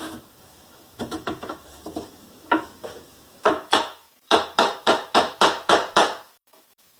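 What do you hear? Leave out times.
Claw hammer striking a wooden block to drive a pine half-lap joint together.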